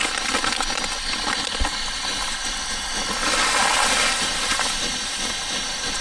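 Pressurized liquid-fuel camp stove burning with a steady rushing sound, like a train, under a pot of boiling water, oil and tamari sauce. A plastic zip bag crinkles as it is opened in the first couple of seconds. About four seconds in, dried soy curls and seasoning are poured into the boiling liquid and sizzle.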